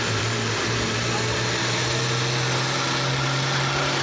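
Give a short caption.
International 1066 pulling tractor's diesel engine running at full power while pulling the sled down the track.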